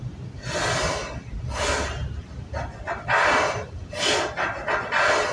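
Pencil drawing along a clear plastic curve ruler on pattern paper: a run of short strokes, about one a second, the first coming about half a second in.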